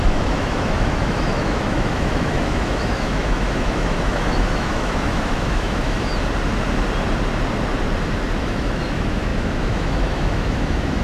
Scarborough Lifeboat, Foreshore Rd, Scarborough, UK - Falling tide ...
Falling tide ... on the slip way of the RNLI station ... lavalier mics clipped to bag ...
England, United Kingdom